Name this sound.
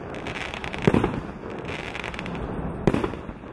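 firework cake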